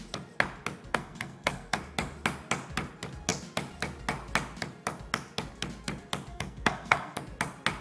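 Meat hammer pounding a raw chicken breast fillet, about four quick, even strikes a second, flattening and tenderizing the meat.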